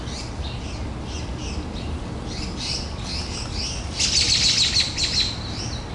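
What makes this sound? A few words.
chirping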